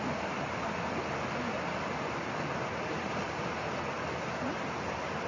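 Shallow water flowing over stones in a salmon spawning channel, a steady even rush.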